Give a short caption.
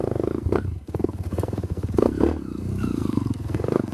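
Dirt bike's engine running with the throttle rising and falling as it rides a rough, rocky trail, with frequent knocks and clatter from the bike jolting over rocks.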